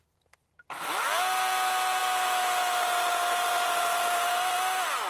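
WEN 40-volt brushless battery chainsaw (model 40417) spinning up about half a second in, running at a steady high whine as the bar cuts into a log, then winding down near the end.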